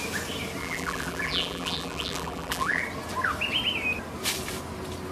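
Small forest birds chirping: a string of short whistled chirps that sweep up and down, loudest about three seconds in. A couple of brief rustles of dry leaf litter come later on.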